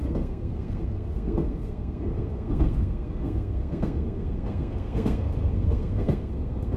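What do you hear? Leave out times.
A JR Kyushu KiHa 40 8000-series diesel railcar, re-engined with a Komatsu diesel, running along the line.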